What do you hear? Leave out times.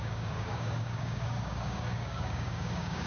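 A Holden Commodore's engine revving up as the car pulls away.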